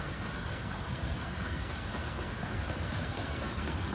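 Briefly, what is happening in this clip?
Freight cars of a long mixed manifest freight train rolling past.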